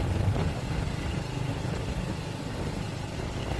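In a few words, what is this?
motorcycle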